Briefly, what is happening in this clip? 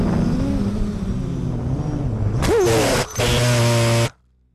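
FPV quadcopter's Emax 2208 2000KV brushless motors with 6045 propellers whining, the pitch sliding down as the throttle comes off.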